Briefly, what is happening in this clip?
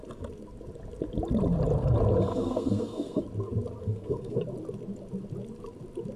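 Scuba diver breathing through a regulator underwater.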